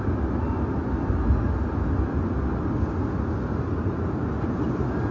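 Steady low rumbling noise with no clear events, with a faint thin high tone or two now and then.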